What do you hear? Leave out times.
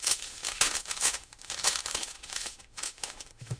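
Foil trading-card pack wrappers crinkling and being torn open by hand, in irregular bursts of crackling with short pauses between.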